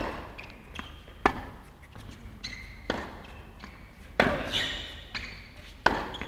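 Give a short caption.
Tennis rally on an indoor hard court.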